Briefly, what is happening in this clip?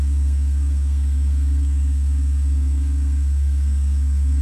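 A loud, steady low hum that does not change, with a few fainter steady tones above it.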